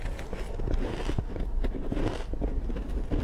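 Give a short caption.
Close-miked crunching and chewing of shaved ice dusted with matcha and milk powder: a rapid, continuous run of crackly bites as the ice is crushed between the teeth.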